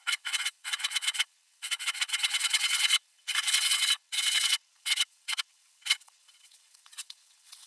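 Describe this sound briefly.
Hand saw cutting into a squared log in runs of rapid back-and-forth strokes with short pauses between them.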